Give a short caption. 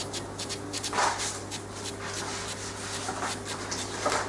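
Magnetic aquarium glass scraper rubbing and knocking against the tank glass: a run of light scratchy clicks with a few sharper knocks.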